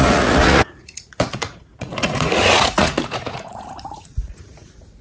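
Film soundtrack audio that cuts off abruptly about half a second in. Then a toy car goes into a plastic tub of water: a splash and sloshing with a few sharp knocks against the plastic.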